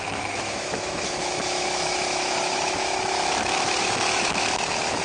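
Motorcycle engine running at a steady cruising speed with wind noise, picked up by a camera mounted on the bike. The recording level was set too high, so the sound is harsh and overloaded.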